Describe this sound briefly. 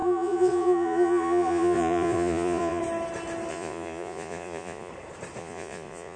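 Electric locomotive's horn blowing one long note.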